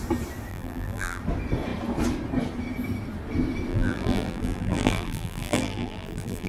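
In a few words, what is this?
train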